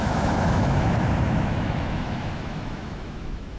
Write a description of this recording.
Sound of the waves, Zoom H4n+ Rode NT4